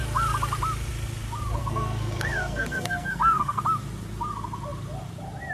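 Zebra dove (perkutut) cooing: short phrases of quick staccato notes repeated about once a second, over a steady low hum, with a couple of sharp clicks about halfway through.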